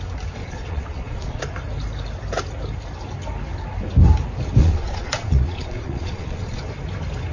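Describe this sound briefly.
Handling noise from an air rifle.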